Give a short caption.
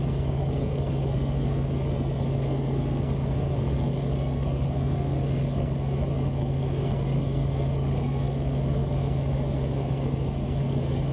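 Robinson R44 Raven II helicopter in cruise flight, heard from inside the cabin: its six-cylinder Lycoming engine and rotors make a loud, steady drone with a strong low hum.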